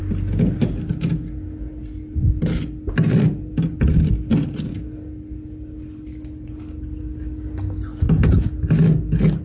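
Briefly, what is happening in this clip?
A metal utensil scraping and crunching through thick frost inside a freezer compartment, in bursts of rapid strokes with short pauses between them. A steady low hum runs underneath.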